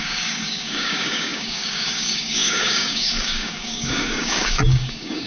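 Small birds chirping in woodland over faint rustling as a hiker moves through dense undergrowth. About four and a half seconds in there is a single sharp crack, the loudest sound.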